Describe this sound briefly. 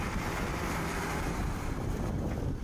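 Mahindra tractor's diesel engine running under load as it pulls a loaded trolley through deep mud, with wind buffeting the microphone.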